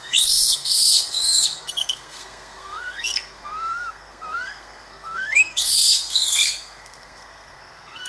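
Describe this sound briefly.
Japanese macaques screaming close up in loud, harsh bursts.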